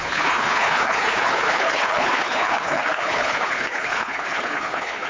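Audience applauding: dense, steady clapping that slowly fades near the end.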